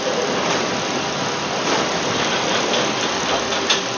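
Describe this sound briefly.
Palletizer running with a steady mechanical whir and rattle as its layer head handles a layer of plastic water jugs.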